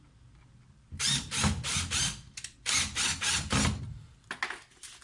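Hands refitting the washing machine's drain pump parts: a quick run of mechanical clicking and rattling, about four strokes a second, starting about a second in and lasting about three seconds, with a few more clicks near the end.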